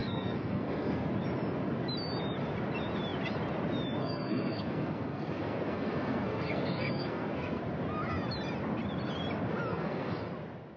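Steady ocean surf with short bird calls over it, fading out near the end.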